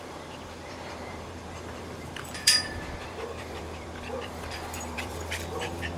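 Small poodle making short dog sounds as it plays, with one sharp knock about two and a half seconds in.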